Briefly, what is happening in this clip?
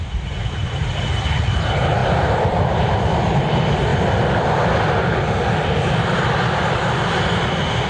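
English Electric Lightning F6's twin Rolls-Royce Avon turbojets running at taxi power: a loud, steady jet noise with a high whine.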